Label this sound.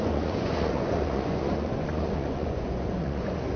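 motorboat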